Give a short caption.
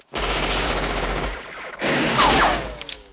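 A gunfight on a film soundtrack.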